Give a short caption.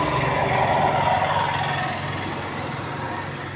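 A motor vehicle passing on the road.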